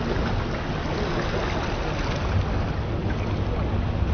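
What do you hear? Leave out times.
Canal tour boat motoring past close by: a low engine hum and the wash of water churned up by the boat, over steady city background noise.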